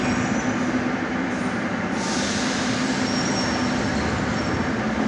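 Steady rumble and hum of metro trains at an underground station platform, with a low steady tone running through it.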